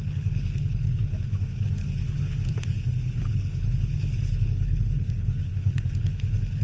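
Fishing boat running through choppy sea: a steady low rumble of the motor, wind and water rushing against the hull, with a few faint knocks.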